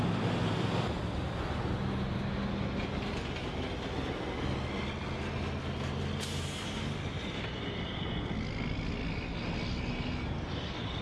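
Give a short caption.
Road traffic passing: motor vehicle engines running with tyre noise, the engine pitch shifting as vehicles go by.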